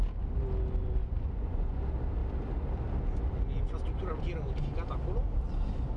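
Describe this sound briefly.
Car cabin noise while driving slowly: a steady low engine and road rumble heard from inside the car.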